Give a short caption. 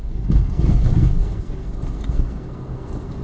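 SUV driving off-road.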